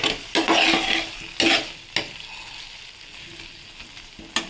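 Metal spoon scraping and knocking against a metal pan, stirring an onion-tomato masala that is frying dry in oil on a low flame, over a light sizzle. Most of the strokes come in the first two seconds, with one more knock near the end.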